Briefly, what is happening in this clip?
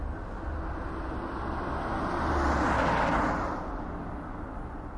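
Road traffic.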